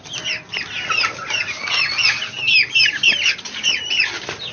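A group of young chickens peeping without pause: many short, high, falling calls, several a second, overlapping one another.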